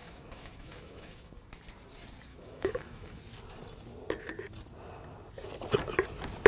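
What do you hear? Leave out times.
Galvanized steel wire clicking and scraping against hexagonal gabion wire mesh as gloved hands feed it down through the corner of the baskets. Faint rustling.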